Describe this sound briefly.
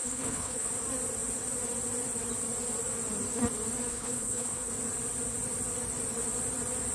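A honeybee swarm clustered on a wooden hive box, buzzing in a steady low hum as it takes up residence. A steady high-pitched whine sits above it.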